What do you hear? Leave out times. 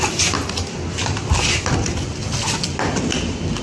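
Scattered light clicks, taps and rustles of plastic blister cups and steel-wool scourers being set by hand into the cavities of a blister sealing machine's mould plate.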